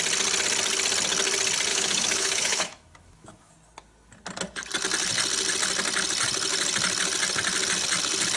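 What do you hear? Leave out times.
1920s Pathé 9.5mm film projector running, its mechanism making a rapid, steady clatter as the film goes through the gate.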